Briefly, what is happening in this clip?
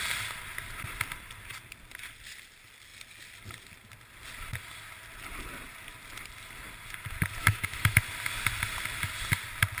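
Steady hiss of snow sliding under a rider descending through powder, with wind buffeting the microphone in low, rumbling gusts.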